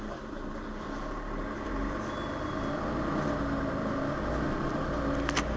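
Mercedes-Benz Citaro city bus engine idling at a stop, its low rumble growing a little deeper and louder from about a second in. A couple of sharp clicks sound near the end.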